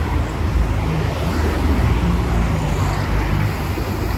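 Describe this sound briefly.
Road traffic: cars driving past on a multi-lane road in a steady low rumble.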